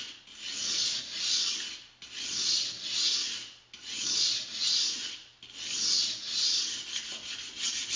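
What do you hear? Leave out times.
R2 steel kitchen knife blade scraped back and forth across a wet Japanese water stone in rasping strokes.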